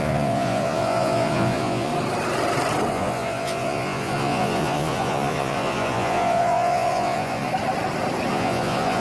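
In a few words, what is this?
go-kart engine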